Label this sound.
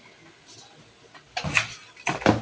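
cooking pot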